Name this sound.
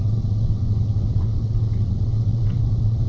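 hum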